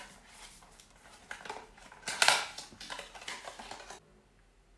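A small cardboard gift box is opened by hand and a bottle is slid out of it: cardboard scraping and rustling, loudest about two and a half seconds in, stopping about a second before the end.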